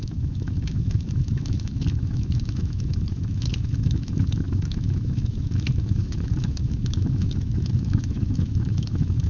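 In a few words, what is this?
sound effect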